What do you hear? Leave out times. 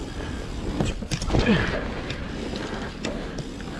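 Mountain bike rolling fast down a dry, rocky dirt trail: tyres rumbling and crunching over dirt and stones, the bike rattling with scattered sharp clicks and knocks, and wind buffeting the microphone.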